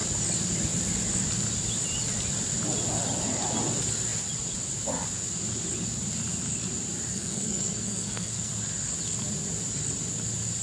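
Night insects chirring in a steady, high, even drone over a faint low rumble.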